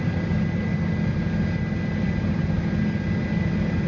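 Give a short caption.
Steady engine drone of a small aircraft in flight, heard from inside its cabin, with a thin steady whine above the low drone.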